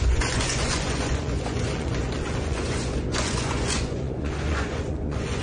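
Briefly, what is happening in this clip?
Soft rustling and handling noises over a steady low hum and hiss.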